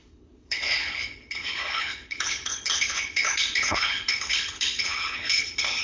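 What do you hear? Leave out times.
Metal spoon scraping and tapping yoghurt out of a small terracotta ramekin into a ceramic mixing bowl.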